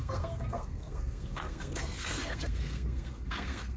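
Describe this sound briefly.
Liquid being poured into a pan of raw chicken pieces, with irregular knocks of utensils against the pan.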